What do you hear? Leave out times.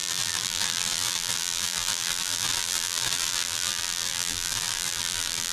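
Chopped garlic sizzling in hot oil in an aluminium pot as it is stirred.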